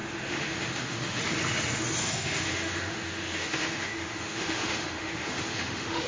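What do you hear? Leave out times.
Long double-stack intermodal freight train rolling past close by: a steady rumble of steel wheels on rail.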